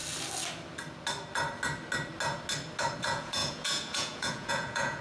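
Welder's chipping hammer striking a fresh weld bead on a steel truck axle tube to knock off slag: rapid, evenly spaced ringing metal taps, about three to four a second, starting about a second in. Before the taps, the tail of the arc-welding sizzle is heard.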